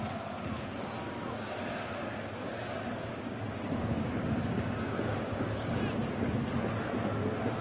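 Football stadium crowd noise: a steady din of many supporters' voices, growing louder about halfway through.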